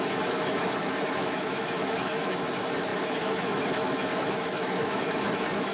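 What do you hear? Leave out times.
Remet GX-100 grain crusher (roller mill) running steadily under load, its rollers flattening grain while the crushed grain pours out.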